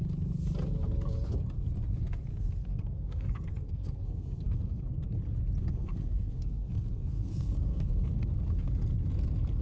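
Low, steady rumble of a moving vehicle mixed with wind noise on the microphone.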